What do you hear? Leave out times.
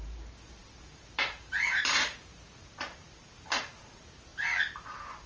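A small bird chirping in short calls several times, with a few sharp clicks in between.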